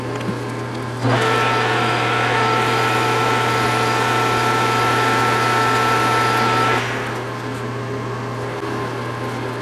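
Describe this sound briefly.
Metal lathe running with a steady whine while turning a 6061 aluminum bar down to its major diameter.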